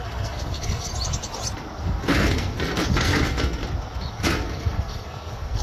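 Ducks bathing in a plastic kiddie pool: splashing and wing-flapping in the water, loudest about two and a half seconds in, with another sharp splash near four and a half seconds. Wind rumbles on the microphone throughout.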